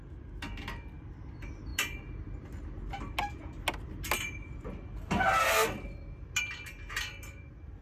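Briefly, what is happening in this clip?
Scattered knocks, taps and rustles of a hand and a handheld phone moving over the front of a semi truck, over a steady low rumble.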